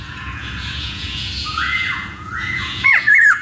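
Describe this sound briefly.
Black-throated laughingthrush (Poksay Hongkong) singing: bursts of loud, rich whistles that swoop up and down.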